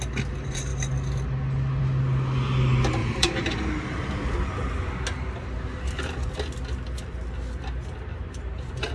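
A small motor hums steadily and winds down with a falling pitch about three seconds in, followed by scattered light metallic clicks and rattles, with a cluster of louder clicks near the end.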